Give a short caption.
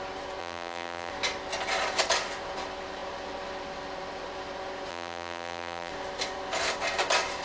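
Slide projector's cooling fan humming steadily.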